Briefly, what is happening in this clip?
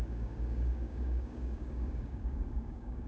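Steady low road rumble of a car driving.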